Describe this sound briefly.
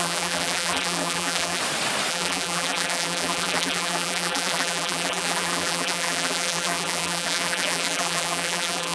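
Steady, even rain, a dense unbroken hiss of falling rain without individual drops standing out.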